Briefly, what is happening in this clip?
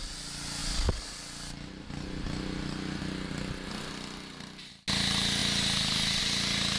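Gas pressure washer engine running steadily while the wand sprays water in spurts.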